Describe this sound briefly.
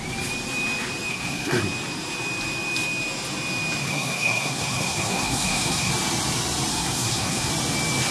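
Quilt coiling machine running.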